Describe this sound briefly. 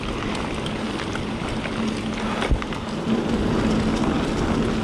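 Mountain bike rolling fast on a dirt trail: wind on the microphone and tyre noise.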